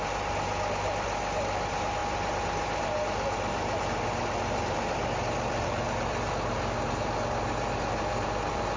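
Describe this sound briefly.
Large party bus's engine idling steadily close by.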